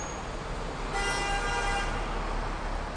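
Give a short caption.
City street traffic rumble.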